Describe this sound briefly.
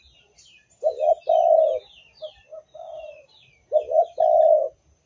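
Spotted dove cooing.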